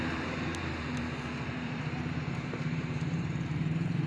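A motor vehicle engine running nearby, a steady low hum that grows a little louder near the end.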